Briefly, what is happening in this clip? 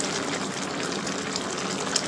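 Black beans boiling hard in a pan, a steady bubbling as the pot cooks down to thicken. A few sharp knocks of a wooden spoon against the pan as it is stirred.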